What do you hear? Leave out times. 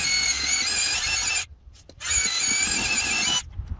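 Cordless drill with a paddle mixer stirring modified thinset mortar in a plastic bucket.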